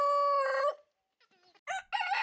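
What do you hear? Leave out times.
Roosters crowing.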